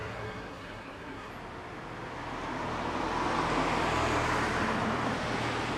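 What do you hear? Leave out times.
Road traffic.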